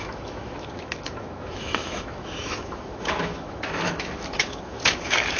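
Scraping and clicking of steamed scallop shells being handled and pried at while eating, with a louder rasping stretch a little after four and a half seconds in.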